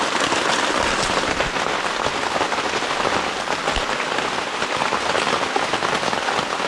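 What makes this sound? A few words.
drill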